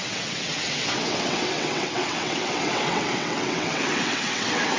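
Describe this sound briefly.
Shaggy wash mitt scrubbing thick foam over a car's paintwork: a continuous wet swishing rub that shifts with the strokes, over a steady high hiss.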